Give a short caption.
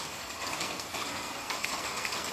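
Steady monsoon rain with many separate drops striking close by as sharp ticks over an even hiss.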